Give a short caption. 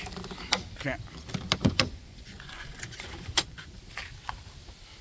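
Sharp clicks and clacks of the powerless 2009 Cadillac CTS's driver door lock and latch being worked by hand and the door pulled open.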